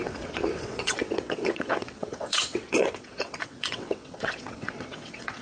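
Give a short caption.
A person biting and chewing crunchy raw fruit: irregular crunches and wet mouth sounds.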